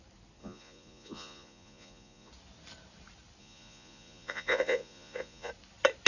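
Small objects being handled: a quiet stretch with a couple of faint ticks, then a quick run of light clicks and knocks about four and a half seconds in, with two sharper clicks near the end.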